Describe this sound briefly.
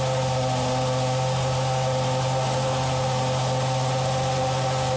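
A steady mechanical drone at a constant pitch and level, engine-like, with no revving or change.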